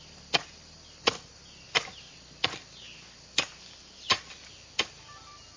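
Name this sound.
chopping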